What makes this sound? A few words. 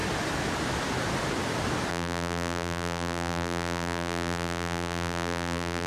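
stream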